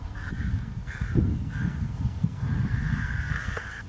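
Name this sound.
crow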